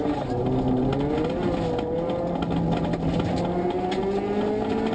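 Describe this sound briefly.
Ford Fiesta ST rally car's engine heard from inside the cabin at full effort, revs repeatedly rising and dropping with gear changes and lifts. Steady loud tyre and gravel noise runs underneath.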